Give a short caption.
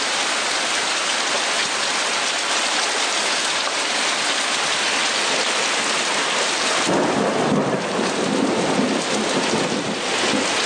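Heavy thunderstorm downpour: a steady, dense hiss of rain pouring onto the ground, roof and vehicles.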